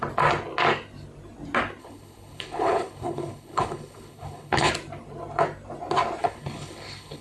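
5 mm neodymium magnetic balls clicking and clacking together as they are handled and snapped into place, in irregular clicks. The loudest snaps come about half a second in and about four and a half seconds in.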